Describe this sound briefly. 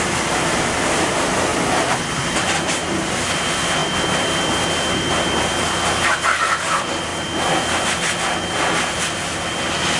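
Laube Magnum Force high-velocity pet dryer blowing through its hose nozzle: a steady rushing hiss of air, wavering a little as the nozzle is moved over the dog's head, with a faint high whistle at times.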